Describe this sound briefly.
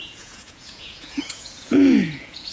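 Birds chirping and singing with many short, high calls.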